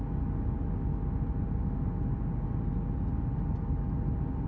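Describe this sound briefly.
Airbus A320 cabin noise in cruise flight: a steady low rush of engines and airflow.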